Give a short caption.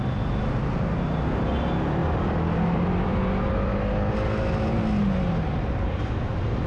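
Yamaha R15's single-cylinder engine running in slow city traffic over steady road noise.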